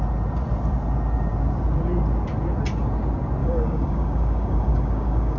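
Steady cabin noise of an airliner in flight: an even rush with a deep low rumble underneath.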